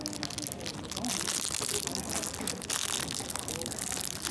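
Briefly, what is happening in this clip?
Plastic cling wrap crinkling and crackling irregularly as it is peeled off a wrapped sweet by hand.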